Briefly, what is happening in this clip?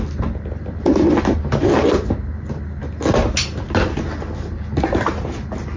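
A cardboard box being cut open by hand, with a blade scraping through the packing tape in short, zipper-like strokes.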